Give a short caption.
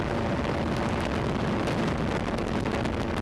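Magni M16 gyroplane's engine and pusher propeller, heard from the open cockpit.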